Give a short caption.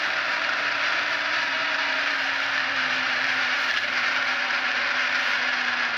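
Loud, steady mechanical rattling and whirring with road noise from a vehicle running down a paved mountain road, picked up by a camera mounted low on the vehicle.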